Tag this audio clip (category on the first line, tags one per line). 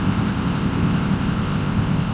Soundscapes > Nature
alice-holt-forest
nature
meadow
soundscape
phenological-recording
field-recording
natural-soundscape
raspberry-pi